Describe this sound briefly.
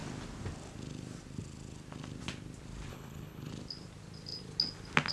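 Domestic cat purring in steady, even cycles.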